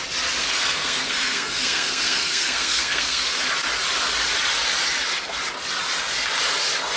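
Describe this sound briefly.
Water hissing steadily from a hand-held hose spray nozzle onto a large dog's soapy coat and the tiled shower floor.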